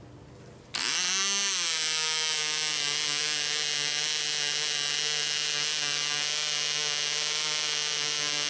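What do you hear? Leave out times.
A few light clicks.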